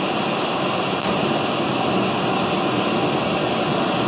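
Pink noise hissing steadily from an Infinity speaker, bright in the highs: the signal lost across a 100 m cable, played back with the gain and highs turned up. One sharp switch click about a second in flips the feed between the W1 audio snake and the SuperCat Cat5e cable.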